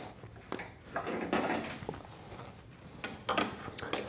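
Light metallic clicks and clinks as the valve grinding machine's collet chuck is slid and adjusted against its spring-loaded stopper, with a few single clicks and then a quick cluster of sharper clinks in the second half.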